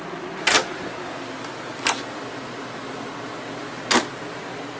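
Three short, sharp clicks at uneven intervals, about a second, two seconds and four seconds in, over a steady background hum.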